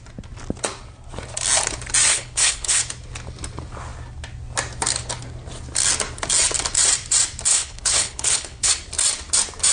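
Hand ratchet with a 12 mm socket clicking in short repeated bursts as it backs out the bolts holding the fuel rail to a 2.4 GDI engine. The bursts come scattered at first, then about two a second in the second half.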